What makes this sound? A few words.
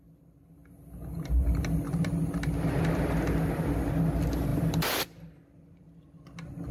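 air regulator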